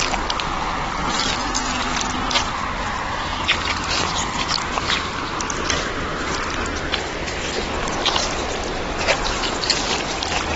river Drava, Dvorjane - feet, gravel-stones, mud, microphones